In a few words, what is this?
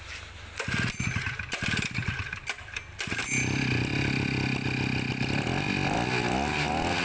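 water pump engine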